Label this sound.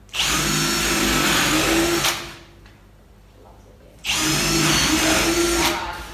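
cordless drill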